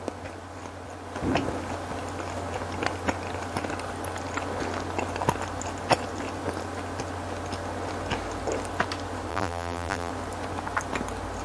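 A person chewing a soft, chewy pancake filled with red bean paste, close to the microphone: small, irregular wet clicks and smacks from the mouth, over a low steady hum.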